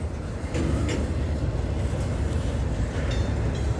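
Double-stack container freight train rolling slowly in reverse through a road crossing: a steady low rumble of the wheels and cars on the rails, louder from about a second in.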